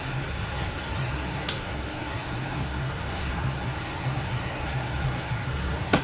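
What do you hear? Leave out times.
Steady hum of a commercial kitchen's burners and exhaust fan, with sharp clinks of a metal ladle against a wok.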